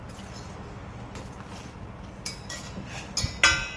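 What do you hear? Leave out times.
Metal fork clinking and scraping against a stainless steel pot of noodles.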